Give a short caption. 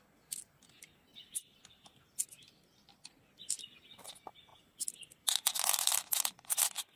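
Fingers squeezing pearls out of a freshwater mussel's wet flesh, with many small clicks and wet squelching sounds, while birds chirp in the background.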